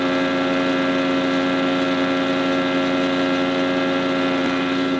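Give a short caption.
A wood chipper's engine running steadily at speed.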